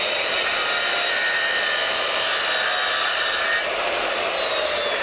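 Handheld circular saw running steadily as its blade cuts a miter through a fascia board, the motor whining under load.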